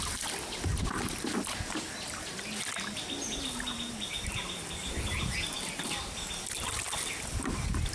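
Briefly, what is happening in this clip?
Bare feet wading through shallow floodwater in grass, with irregular splashes and trickling water.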